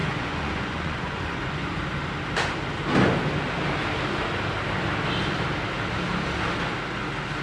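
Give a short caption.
Steady running of a vehicle engine.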